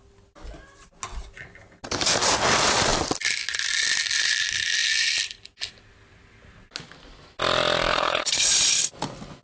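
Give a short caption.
A run of separate sounds from brewing coffee with an AeroPress.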